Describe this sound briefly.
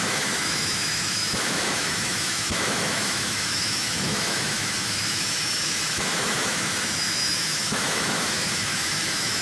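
Jet dragster's jet engine running steadily and loudly, with a high whine that drifts slightly in pitch over the rushing exhaust noise.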